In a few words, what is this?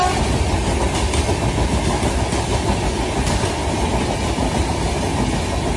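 train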